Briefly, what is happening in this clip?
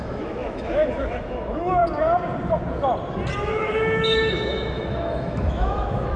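Basketball arena ambience: indistinct voices over steady crowd noise, with a ball bouncing on the court.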